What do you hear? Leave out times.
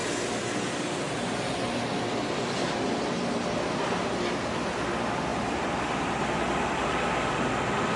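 LORAM rail grinder train passing while grinding the rail.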